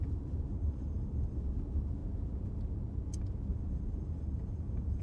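Low, steady rumble of a car driving slowly, heard from inside the cabin, with a faint click about three and a half seconds in.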